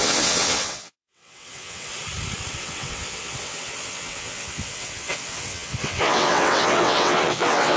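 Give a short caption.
Handheld plasma cutter hissing with its air jet as it cuts through steel plate.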